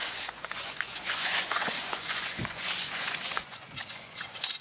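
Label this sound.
fish scaling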